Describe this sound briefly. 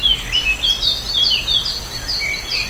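Several wild birds singing and calling at once, with fast high trills repeated in runs and busier chirping between them, over a steady low hum.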